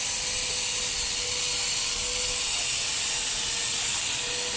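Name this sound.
wind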